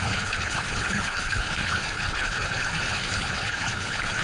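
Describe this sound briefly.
Muffled underwater water noise picked up by a camera in a waterproof housing: an uneven low sloshing rumble over a steady hiss, with scattered faint clicks.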